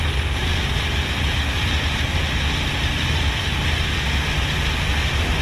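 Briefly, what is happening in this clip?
V8 engine of a NASCAR stock car running at speed, heard from a roof-mounted action camera and largely masked by heavy wind rumble.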